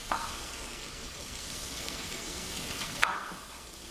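Steady sizzling hiss of food frying in a kitchen pan, with two light knocks, one near the start and one near the end.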